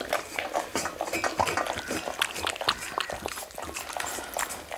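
Cats lapping goat's milk from ceramic bowls: a quick, irregular run of small wet licking clicks.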